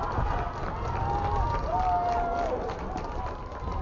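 Players and spectators shouting and calling out across a field hockey pitch, including a few drawn-out shouts, one falling off in pitch near the end. Scattered sharp clicks and a low rumble run underneath.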